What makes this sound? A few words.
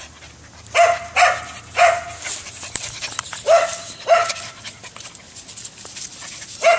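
dog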